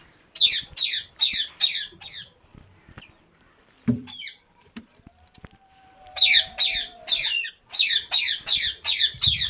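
Ringneck parakeet giving two bouts of short, sharp, falling calls repeated about four times a second, with a pause between them.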